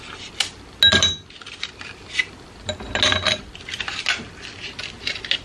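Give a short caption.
Ice cubes dropped into a tall drinking glass, clinking against the glass and each other in a series of irregular sharp clinks with a brief glassy ring.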